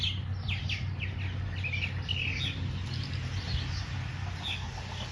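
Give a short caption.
Outdoor birds chirping in many short, quick calls throughout.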